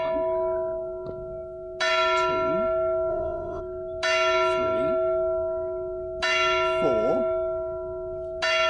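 Tower clock bell striking the hour: five slow strokes about two seconds apart, each ringing on and dying away before the next. They are part of a strike of eight.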